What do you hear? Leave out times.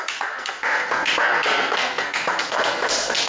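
A small group clapping.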